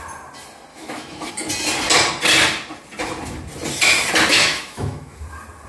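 Kitchen handling noise: a few sharp knocks and scrapes in two clusters, about one and a half seconds in and again about three and a half seconds in, with fainter rustling between.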